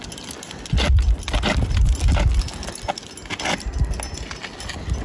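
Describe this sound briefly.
A climber's trad rack of cams and carabiners clinking and jangling as he climbs the rock, with scuffs and low thumps on the microphone.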